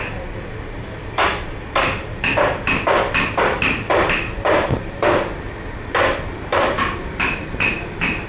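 Hammer blows in a woodworking shop, irregular sharp strikes each with a short metallic ring: a few light taps, a pause of about a second, then a louder, quicker run of blows that eases to lighter taps near the end.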